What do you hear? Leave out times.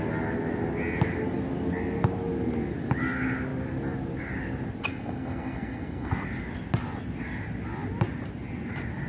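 Crows cawing repeatedly, with a basketball thudding on the concrete court about a dozen times at irregular intervals; the ball's impacts are the loudest sounds.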